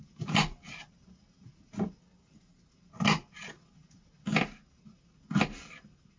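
Kitchen knife slicing an onion on a wooden cutting board: six separate cutting strokes, about one a second.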